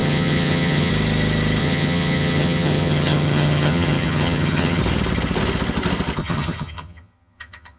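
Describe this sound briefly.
Craftsman single-stage snowblower's 5 hp Tecumseh engine running.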